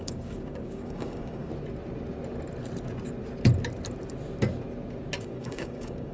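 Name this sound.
screwdriver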